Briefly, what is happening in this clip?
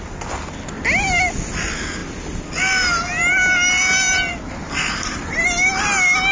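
A hungry cat meowing repeatedly, about six drawn-out rising-and-falling meows, some short and some long. A single sharp click.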